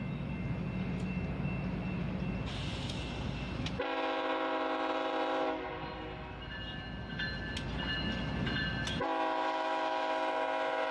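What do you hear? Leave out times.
BNSF GE ES44C4 diesel locomotive, its V12 engine rumbling steadily as it approaches at the head of a grain train.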